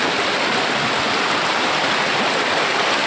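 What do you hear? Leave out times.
Shallow rocky stream running over boulders and spilling down a small cascade: a steady rush of water.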